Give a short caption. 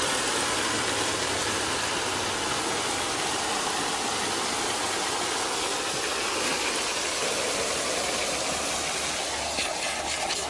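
Garden hose with a spray nozzle running water into a plastic paddling pool.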